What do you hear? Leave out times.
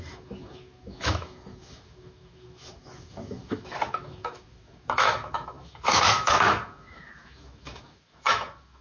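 Plastic tabletop basketball toy being played: the launcher snaps and small balls clatter against the plastic backboard, hoop and ramp and roll back down.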